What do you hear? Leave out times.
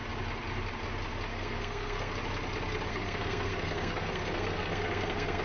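Eicher 485 HD tractor's diesel engine idling steadily.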